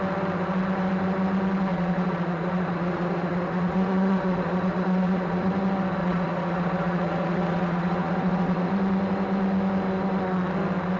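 3DR Iris+ quadcopter's motors and 1045 (10×4.5-inch) propellers running at a steady pitch in flight, a loud, even drone, heard close up from the camera on the craft.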